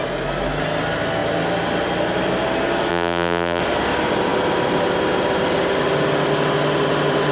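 Tractor engine being throttled up to PTO speed, about 2200 RPM. It grows louder over the first second or so, then runs steadily as its pitch creeps slowly upward.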